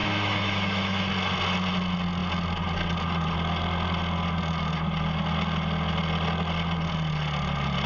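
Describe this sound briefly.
Quarter midget race car's small engine heard on board, running at a steady pitch that slowly sinks as the car slows after the race.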